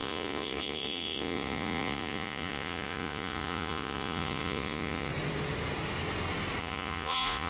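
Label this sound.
tractor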